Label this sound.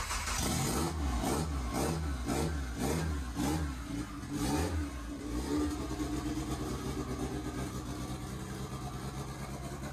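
car engine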